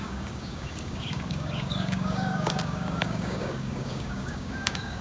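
Several cats eating fish and rice from a steel plate, with occasional sharp clicks against the plate, over a steady low hum that swells for a couple of seconds in the middle.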